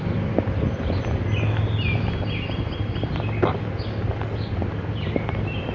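Footsteps on a concrete sidewalk while birds chirp in short repeated phrases, over a steady low hum.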